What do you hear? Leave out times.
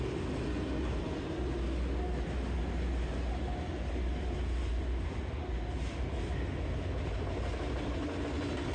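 CSX autorack freight train rolling past.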